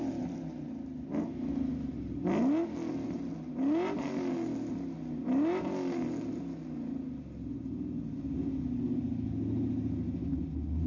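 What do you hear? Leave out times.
A 5.3 L LM7 V8 through long-tube headers, an equal-length dual exhaust with an X-pipe and Magnaflow Magnapack mufflers.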